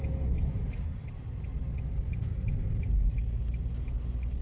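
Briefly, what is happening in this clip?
Road noise inside a moving car's cabin: a steady low rumble of tyres and engine.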